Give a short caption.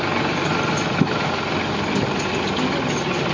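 Sonalika DI 745 tractor's diesel engine running steadily while driving, heard from the driver's seat.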